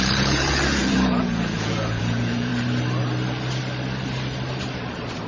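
A motor vehicle's engine going by in the street. It climbs in pitch at the start as it accelerates, then runs steadily until it fades out about four and a half seconds in.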